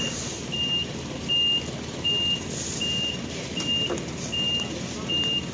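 A vehicle's reversing alarm beeping steadily: a short, high single-tone beep about every three-quarters of a second, over low background noise.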